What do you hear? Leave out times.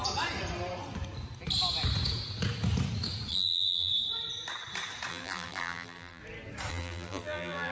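Basketball game in a gym: a ball bouncing on the hardwood floor, sneakers squeaking and players' voices calling out, all echoing in the large hall.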